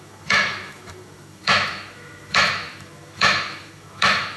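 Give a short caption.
Kitchen knife slicing through peeled bananas and knocking on a wooden chopping board.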